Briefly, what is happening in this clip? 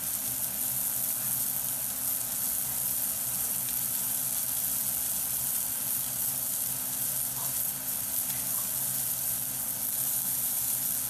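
Salmon frying in a pan, a steady sizzle, with a steady low hum underneath.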